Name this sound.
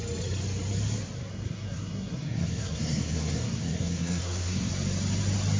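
motor vehicle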